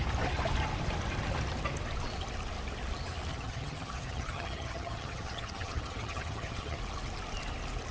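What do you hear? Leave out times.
Steady trickle of running water, with a few faint ticks and splashes.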